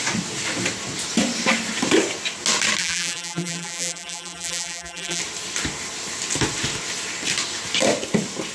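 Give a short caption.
Kitchen items being handled at a counter.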